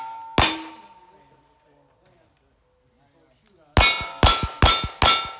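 Gunshots at steel targets, each hit leaving a short metallic ring. There is one shot soon after the start, then after about three seconds a quick string of five shots about half a second apart.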